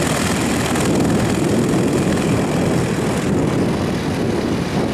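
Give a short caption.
Tecnam P2004 Bravo light sport plane's four-cylinder Rotax 912 engine and propeller running steadily at low power while the plane taxis.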